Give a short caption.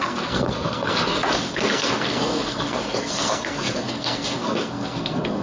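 Mastiff-mix puppies play-wrestling.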